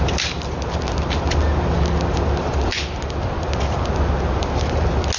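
Dry sticks snapping as kindling is broken and fed to a small, just-lit campfire: about four sharp cracks with smaller ticks between, over a steady low rumble.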